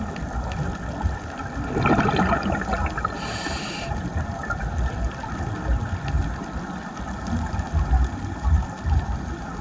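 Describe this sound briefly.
Scuba diver's breathing heard underwater: gurgling rushes of exhaled bubbles and a few short hisses from the regulator, over a steady muffled underwater hum.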